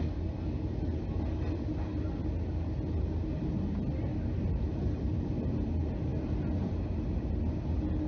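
Passenger train coach running along the track, heard from inside: a steady low rumble with a steady hum over it.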